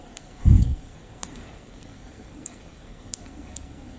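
A smartphone being handled while its screen is unlocked and locked: a handful of faint, scattered clicks and one louder low thump just under a second in.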